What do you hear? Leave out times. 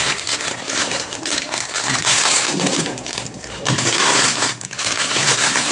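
Thin clear plastic bag crinkling and rustling as it is handled and a small toy is pulled out of it, dense and continuous for most of the time.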